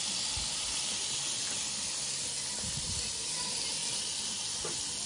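Thick beef steaks searing on the grate of a hot gas grill: a steady sizzling hiss.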